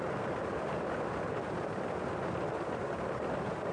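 Steady rain ambience, a dull, low rushing noise with no separate thunderclaps or drops.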